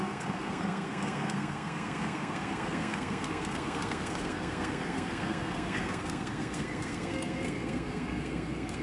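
Boeing 757-200 jet engines and cabin noise heard from inside the airliner, a steady loud rumble and rush as the plane rolls onto the runway for takeoff. A faint whine rises slowly in pitch in the second half as the engines spool up.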